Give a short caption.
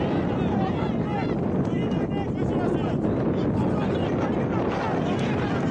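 Crowd and players shouting and cheering at a rugby match.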